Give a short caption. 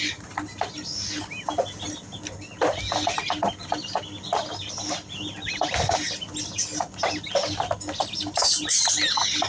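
Grey-headed swamphens (a brood of downy chicks with an adult) calling with high, short cheeps, mixed with many quick sharp ticks from pecking at feed on the pen floor.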